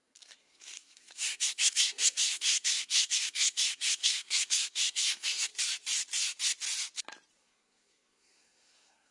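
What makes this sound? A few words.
sandpaper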